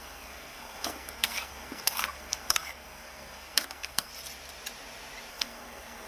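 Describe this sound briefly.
A metal spoon clinking and scraping on a ceramic plate while food is scooped up, in scattered sharp taps that come in small clusters.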